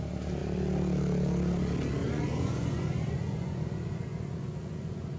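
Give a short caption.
Road traffic passing by, cars and motorbikes, one vehicle after another swelling and fading.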